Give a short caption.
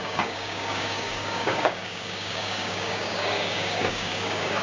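Numatic Henry Turbo (HVT160) vacuum cleaner running on carpet. Its motor drones steadily with a thin high whistle, and the airflow swells and dips as the floor tool is pushed back and forth.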